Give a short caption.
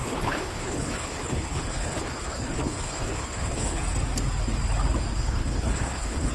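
Night insects, crickets among them, trilling steadily in two high pitches over a low, steady rumble, with a few faint clicks.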